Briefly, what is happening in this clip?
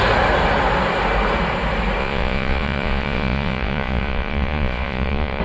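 Locomotive-hauled engineers' train moving away along the track. Its wheel and engine noise fades steadily, with a low, steady engine hum underneath.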